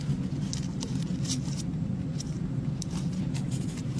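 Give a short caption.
Light, scattered clicks and scratches, about a dozen irregular ticks, over a steady low hum.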